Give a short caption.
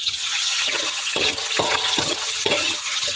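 Sliced shallots and garlic sizzling in hot oil in a wok.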